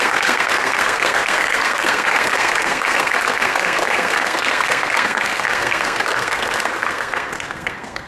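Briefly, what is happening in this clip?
Audience applauding: a short silence.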